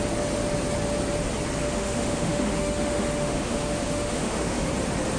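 Small forest waterfall and stream rushing over rocks close by: a steady, even rush of water with no break.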